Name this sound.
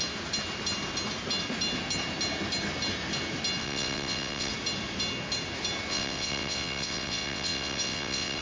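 freight train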